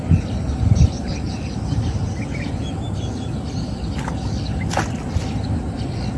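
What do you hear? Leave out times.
A thrown cast net landing on pond water.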